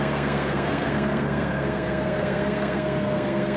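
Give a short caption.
Motorboat engine running at a steady speed, with water rushing past.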